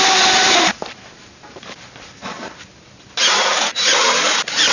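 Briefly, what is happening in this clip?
A shop vacuum runs steadily with a whine.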